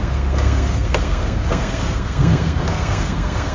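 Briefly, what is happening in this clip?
Folded cloth duster wiping marker off a whiteboard in repeated swishing strokes.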